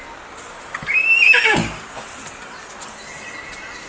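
A Sindhi-breed horse whinnying once, about a second in. The call starts high and falls steeply in pitch over about a second.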